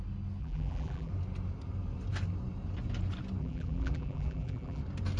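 Low steady rumble of a train approaching a grade crossing, with a few faint sharp clicks in the second half.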